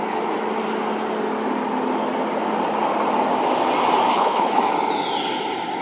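Steady outdoor background noise with a faint low hum, swelling a little in the middle, and a faint high falling call near the end.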